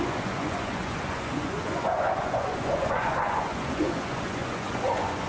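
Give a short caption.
Chimpanzee pant-hoot.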